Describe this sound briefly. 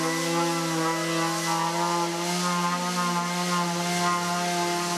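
Electric random orbital sander running steadily on a cured epoxy resin table top, a continuous motor hum whose higher overtones waver slightly in pitch.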